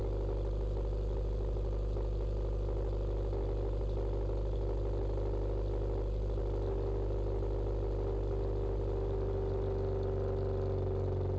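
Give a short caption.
Honda Civic Si's K24 2.4-litre four-cylinder idling steadily after a cold start, loud through an aftermarket downpipe exhaust.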